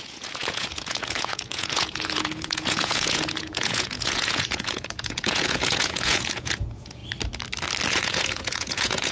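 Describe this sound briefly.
Close crinkling and rustling, like plastic being handled.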